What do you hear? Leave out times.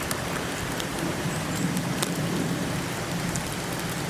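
Steady outdoor hiss of falling precipitation.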